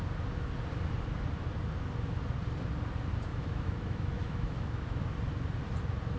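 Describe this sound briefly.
Steady low background rumble.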